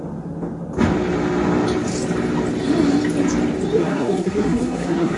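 SPT countertop dishwasher running: a steady low hum, then about a second in, water suddenly starts rushing and splashing inside it and keeps going.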